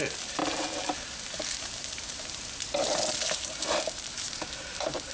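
Hash browns sizzling on a Farberware electric nonstick griddle while a plastic spatula scrapes them up off the surface, louder for a moment about three seconds in.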